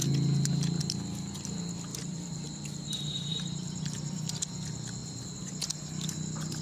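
A steady low hum, louder at the start, under a high steady whine, with scattered sharp clicks and crackles from people tearing and eating grilled chicken by hand.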